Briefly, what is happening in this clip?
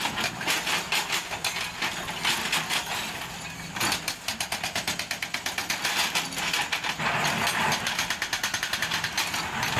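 Hydraulic breaker on a Kobelco SK140 excavator hammering rock in rapid, continuous blows, with the excavator's diesel engine running underneath.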